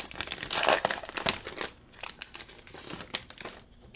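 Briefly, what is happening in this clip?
The wrapper of a Topps Gypsy Queen baseball card pack crinkling and tearing as the pack is ripped open and the cards are pulled out.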